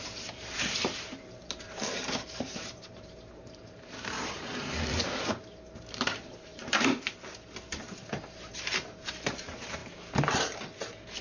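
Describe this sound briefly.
A cardboard shipping box being opened by hand: a knife cutting and scraping along the taped seams, flaps pulled open, and crumpled kraft packing paper rustling as it is pushed aside. The sounds are irregular scrapes, crinkles and knocks of cardboard being handled, over a faint steady hum.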